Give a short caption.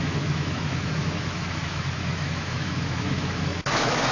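A low, steady rumble.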